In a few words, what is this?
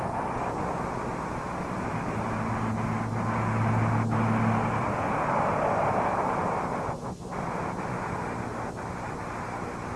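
bird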